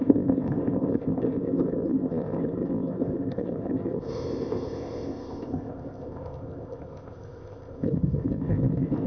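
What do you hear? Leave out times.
Scuba diver breathing through a regulator.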